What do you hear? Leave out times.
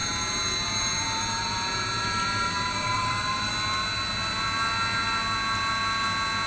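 Extruder drive motor under variable-frequency-drive control whining.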